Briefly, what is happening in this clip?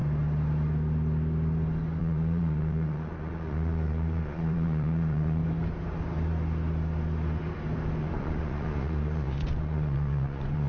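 Heavy bus diesel engine pulling steadily at highway speed in a freshly upshifted gear, heard from inside the cabin.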